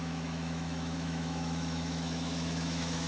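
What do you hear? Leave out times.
Kubota BX1870 sub-compact tractor's three-cylinder diesel engine running at a steady speed close by.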